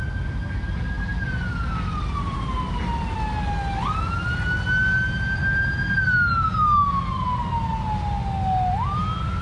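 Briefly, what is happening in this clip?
Emergency vehicle siren wailing: each cycle climbs quickly.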